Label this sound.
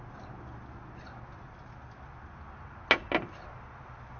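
ambient noise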